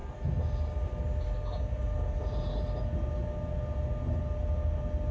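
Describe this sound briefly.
Bombardier TRAXX BR 186 electric locomotive running along the track, heard from the cab.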